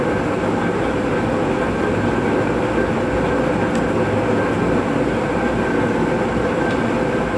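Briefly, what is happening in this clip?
Steady mechanical hum with a faint constant whine above it, unchanging throughout.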